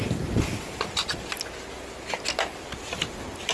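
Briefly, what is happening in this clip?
Irregular sharp plastic clicks and taps, about a dozen spread out, as a diesel fuel filter housing and its fuel heater are handled and levered together with a screwdriver.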